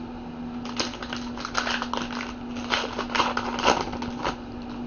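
Trading card pack wrapper crinkling and rustling as a pack is torn open and the cards handled, in a flurry of short crackles from about a second in until near the end, over a steady low electrical hum.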